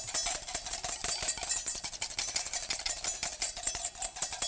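Wire whisk beating a creamy dressing in a stainless steel bowl, the wires clicking and scraping against the metal in fast, even strokes while oil is whisked in to emulsify it.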